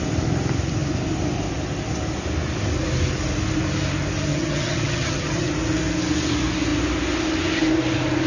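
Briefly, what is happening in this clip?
Single-disc rotary floor scrubber running steadily on a wet tile floor, its electric motor giving a constant hum.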